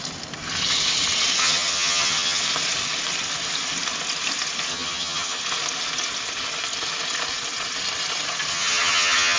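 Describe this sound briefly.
Biquara fish frying in hot oil in a pan.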